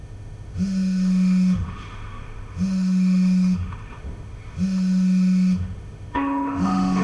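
Smartphone vibrating on the floor, buzzing against it in one-second pulses about every two seconds, four times.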